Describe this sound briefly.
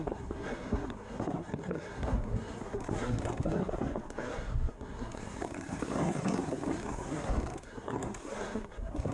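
Mountain bike ridden over rocky, leaf-covered singletrack: tyres crunching over leaves and stones, with frequent knocks and rattles from the bike jolting over rocks and roots, and wind rushing over the microphone.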